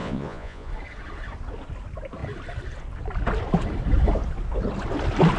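Wind rumbling on the microphone with water lapping against a small boat's hull, growing louder about halfway through.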